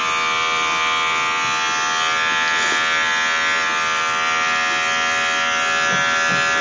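Electric hair clipper running with a steady buzz as it shaves the last short hair from a baby's scalp.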